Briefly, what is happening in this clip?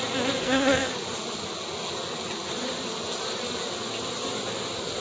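Honeybees buzzing at a hive entrance, drones among them flying in and out.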